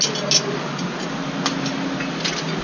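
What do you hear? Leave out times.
Metal climbing gear clinking: carabiners and cams on a climber's rack tapping together in scattered, sharp clicks as the climber moves and handles gear.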